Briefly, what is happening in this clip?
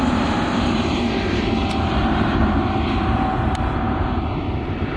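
Airbus A321neo's two CFM LEAP-1A turbofans at takeoff power, growing louder as the airliner rolls and lifts off. Their whine drops in pitch as it passes, and the sound fades as it climbs away.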